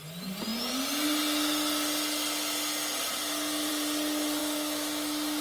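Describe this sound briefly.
Multi-spindle CNC wood router.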